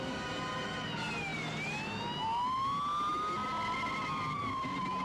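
Police car siren wailing, its pitch sliding slowly up and down, then switching to a fast yelp near the end. Under it is the car's engine and the noise of its tyres skidding through a turn.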